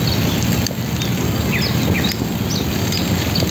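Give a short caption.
A steady low rumbling noise, with a few sharp clicks as hands work a bamboo-and-net crab trap. Birds chirp over it.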